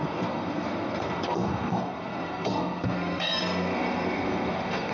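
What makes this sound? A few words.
tyre iron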